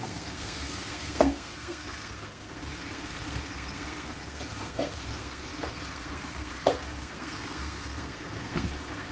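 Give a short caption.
Chicken and potato curry sizzling in a nonstick pan as it is fried down, stirred with a wooden spatula that knocks sharply against the pan a few times.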